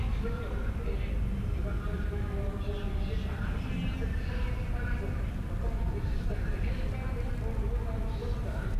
Silverstone Circuit, Towcester, UK - british motorcycle grand prix 2021 ... moto three ...
moto three qualifying one ... wellington straight ... dpa 4060s to Zoom H5 ...
England, United Kingdom, 28 August 2021, 12:35